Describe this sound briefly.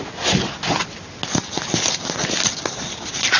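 Sheets of scrapbook paper and cardstock die cuts rustling and sliding against each other as they are handled and turned over.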